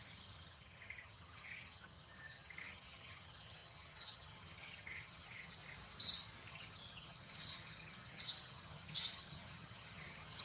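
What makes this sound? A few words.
bird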